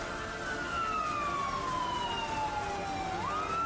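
Emergency vehicle siren wailing: a held tone that slowly falls over about three seconds, then sweeps quickly back up near the end, over a steady low noise.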